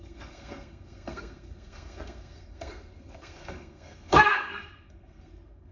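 Taekwondo uniform snapping with each technique, a run of faint cracks, then one loud, short kihap shout about four seconds in.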